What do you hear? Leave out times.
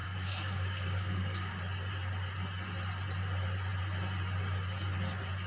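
Gujiyas frying in hot desi ghee in a kadhai on low heat.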